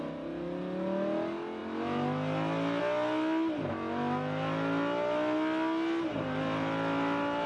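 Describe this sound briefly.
2015 Lamborghini Huracán LP610-4's V10 with a Fabspeed supersport exhaust, heard from inside the cabin under hard acceleration. The engine note climbs in several pulls, each ending in a sudden drop at an upshift, with steadier stretches of cruising in between.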